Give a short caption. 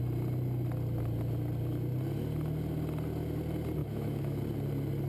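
Can-Am off-road vehicle's engine running under load while driving a dirt trail.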